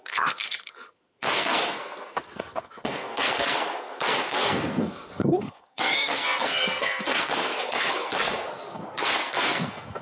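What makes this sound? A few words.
pistol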